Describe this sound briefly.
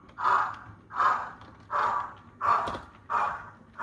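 Sound decoder in a model of Merchant Navy class steam locomotive 35004 playing steam exhaust chuffs as the engine works its train.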